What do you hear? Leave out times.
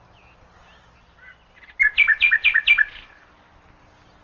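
Bird chirping.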